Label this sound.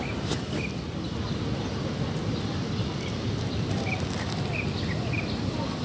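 park ambience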